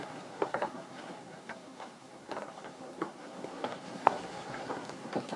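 Hot water poured from a glass kettle through trays of potting soil, faintly trickling and dripping with scattered small irregular ticks. The near-boiling water is soaking the soil to kill fungus gnats and their eggs.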